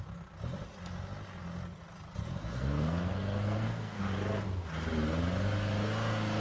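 UAZ off-roader's engine revving hard under load as it climbs a muddy forest track. Revs rise about two seconds in, hold high, dip briefly near the middle and climb again.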